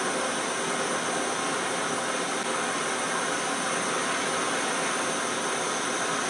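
Handheld gas torch burning with a steady hiss, its blue flame held on a twisted bundle of copper wires to heat and solder the joint.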